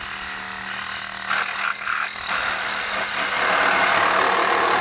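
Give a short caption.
Cordless DeWalt FlexVolt reciprocating saw with a wood-and-metal blade cutting through a Chevy Equinox's thick steel roof pillar.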